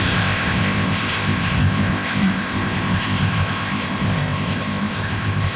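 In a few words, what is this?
freight train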